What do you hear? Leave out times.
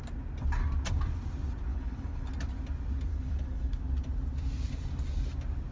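In-cabin noise of an automatic car driving slowly: a steady low rumble of engine and tyres, with a few faint irregular clicks.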